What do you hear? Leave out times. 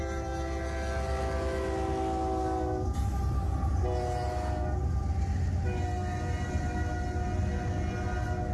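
Freight locomotive's multi-note air horn blowing a run of long blasts for a grade crossing, over the rumble of the train growing louder as it nears and passes.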